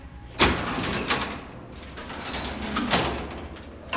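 Collapsible steel scissor gate of a 1929 ASEA freight elevator car being slid by hand, rattling as it goes. A sharp metal clank comes about half a second in and another near three seconds, with brief metallic ringing.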